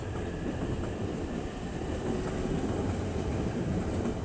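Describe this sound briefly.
Electric passenger train running past on the tracks below.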